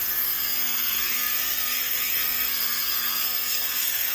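Worx WX739 MakerX brushless rotary tool running steadily at low speed, a steady whine, as its polishing wheel buffs a metal ring with polishing compound.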